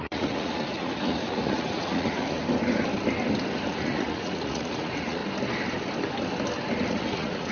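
Top-loading washing machine filling: water pours in from the inlet at the rim and splashes into the tub over the clothes, a steady rushing.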